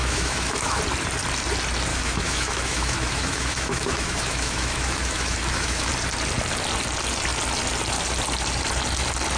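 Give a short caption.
Green mango pickle in oil and vinegar bubbling and sizzling in a pan, with a few clicks as a wooden spatula stirs it, over a steady low hum.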